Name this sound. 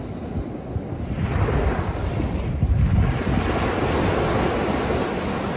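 ocean waves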